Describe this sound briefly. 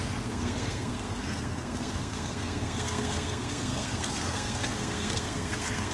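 Wind on the microphone and small waves lapping at the waterfront, over a low steady hum.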